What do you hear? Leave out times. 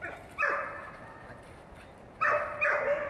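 Dog barking in high-pitched yips, in quick runs of several barks with short pauses between.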